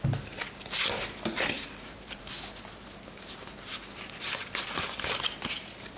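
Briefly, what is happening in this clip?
Pokémon trading card booster pack wrapper being crinkled and torn open by hand.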